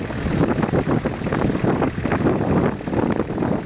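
Lava fountains of a fissure eruption: a loud, continuous low rumble made of rapid, irregular bursts of gas and spatter.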